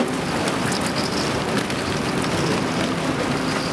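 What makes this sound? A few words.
breaking ice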